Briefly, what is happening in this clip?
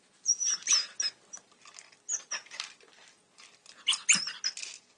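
Puppy nosing and pawing a hard plastic treat-dispensing wobble toy on carpet: irregular bursts of rattling and knocking.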